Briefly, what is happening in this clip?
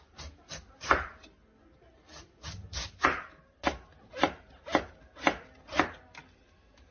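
A cleaver slicing white Korean radish on a wooden cutting board.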